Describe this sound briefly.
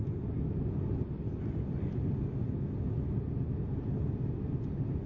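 Airliner engines and airflow heard from inside the passenger cabin during the climb after takeoff: a steady, loud, low rumbling roar with no change in level.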